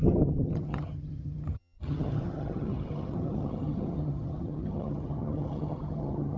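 Wind buffeting the microphone, a steady low rumble of noise, broken by a split-second dropout about one and a half seconds in.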